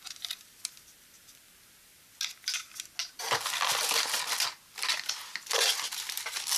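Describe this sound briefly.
Plastic packaging crinkling and rustling as it is handled: an inflatable air-column cushion bag and a clear plastic bag around a folded tripod.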